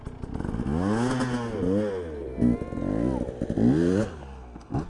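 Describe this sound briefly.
Dirt bike engine revving, its pitch rising and falling in several blips.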